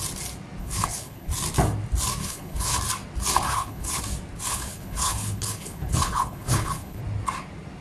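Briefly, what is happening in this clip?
A large kitchen knife chopping fresh coriander on a wooden cutting board.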